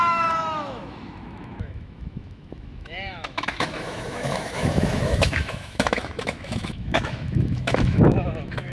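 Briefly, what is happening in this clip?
Skateboard wheels rolling on rough asphalt, broken by many sharp wooden clacks of tail pops, landings and boards slapping the pavement on bails.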